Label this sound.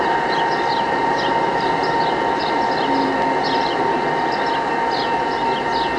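train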